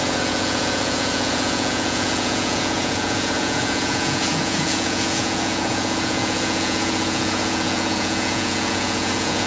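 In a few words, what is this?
engine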